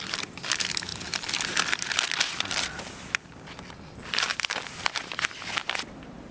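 Crinkling and rustling as packaging or gear is handled, with many small clicks, dying down about six seconds in.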